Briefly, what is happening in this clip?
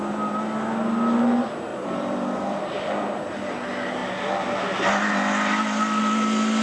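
Group A race car engine running hard at high revs up a hillclimb.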